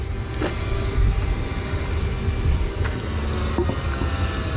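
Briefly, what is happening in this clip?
A steady low rumble with a hum that slowly falls in pitch, like a motor vehicle going by, with a few faint knocks.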